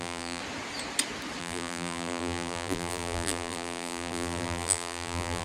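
Four or so sharp clicks of camping gear being handled and fitted together, the loudest near the end, over a steady rushing background.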